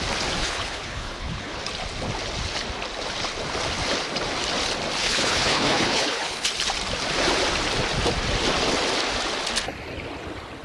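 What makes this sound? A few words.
ocean waves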